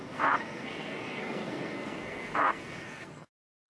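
Two short, harsh calls from wetland waterbirds, about two seconds apart, over fainter calls from other birds further off. The sound cuts off abruptly about three and a half seconds in.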